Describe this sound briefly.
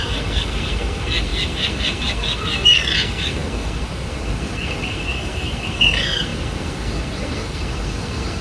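Female Alexandrine parakeet begging her mate for food.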